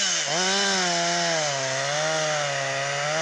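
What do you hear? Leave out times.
Two-stroke chainsaw cutting into a beech trunk.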